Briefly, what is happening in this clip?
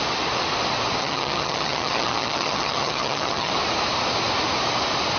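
Creek water rushing over a low rock ledge, a steady rush that grows slightly louder as the flow swells with a flash flood.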